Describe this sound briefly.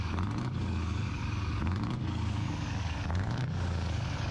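Big diesel truck engine through a large open side exhaust pipe.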